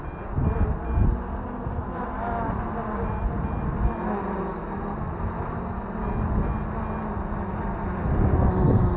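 MJX Bugs 3 Pro quadcopter on Graupner 8x4 propellers buzzing as it hovers in strong, gusty wind, with wind rumbling on the microphone. Groups of short high-pitched beeps sound several times, a few seconds apart.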